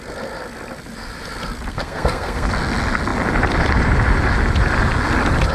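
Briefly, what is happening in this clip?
Mountain bike riding fast down a dirt singletrack: a continuous rush of knobby tyres on dirt and air moving past, swelling and fading with speed.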